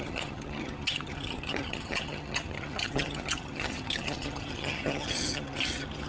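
Close-miked eating sounds: chewing and wet mouth clicks, with fingers squishing curry gravy into rice, as many short irregular clicks. A steady low hum runs underneath.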